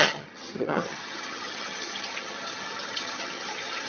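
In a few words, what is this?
tap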